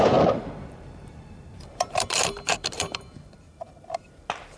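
The tail of a .338 Lapua Magnum rifle shot fades out, then about two seconds later comes a quick run of sharp metallic clicks as the Ruger Precision Rifle's bolt is worked to eject the spent case and chamber the next round, with a few lighter clicks near the end.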